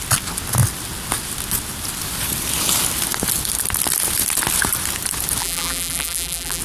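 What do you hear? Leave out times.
Rustling, crinkling and small cracks as gloved hands part wet moss, twigs and leaf litter on a forest floor and pick funnel chanterelles.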